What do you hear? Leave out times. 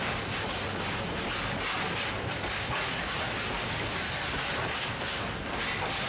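A KiwiRail freight train's wagons rolling past close by: a loud, steady running noise with repeated clacks of the wheels over rail joints.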